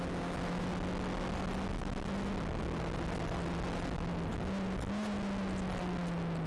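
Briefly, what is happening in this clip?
A Skip Barber formula race car's engine running hard, recorded onboard so loud that it is near clipping, with a thick rush of wind and road noise.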